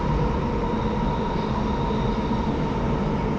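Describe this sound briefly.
Singapore MRT train running between stations, heard from inside the carriage: a steady rumble of wheels on rail with a faint whine holding at one pitch.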